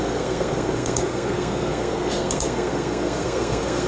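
A few faint, short computer-mouse clicks in two small clusters, about a second in and again about two and a half seconds in, over a quiet studio background.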